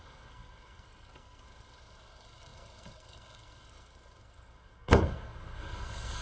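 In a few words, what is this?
car bonnet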